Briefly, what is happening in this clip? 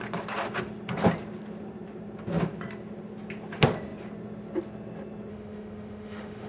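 Liquid poured into a drinking glass amid kitchen clinks and knocks.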